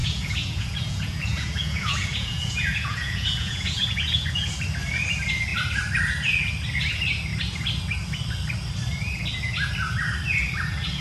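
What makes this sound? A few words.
bird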